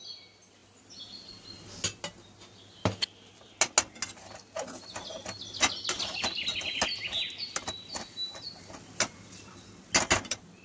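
Metal spatula knocking and scraping against a kadai as thick urad dal paste is stirred and mashed, a dozen or so sharp irregular clicks. A recorded birdsong effect chirps over it at the start and again in the middle, and a low hum runs under the clicks until near the end.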